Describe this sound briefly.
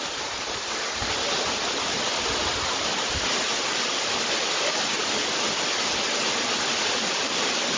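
A waterfall pouring down stepped rock into a pool, a steady, even rush of falling water.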